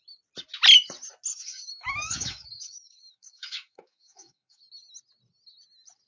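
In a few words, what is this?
bird chicks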